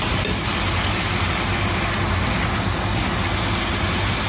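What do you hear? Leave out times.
Chicken, carrot and corn sizzling steadily in a sauté pan.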